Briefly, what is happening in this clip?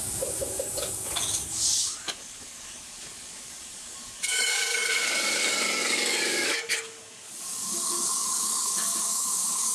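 Factory machine noise and loud hissing, cut together from several short stretches that start and stop abruptly. Two falling whines run through it, like a spinning machine winding down.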